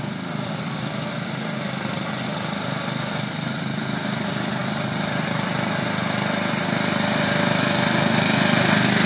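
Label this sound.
riding mower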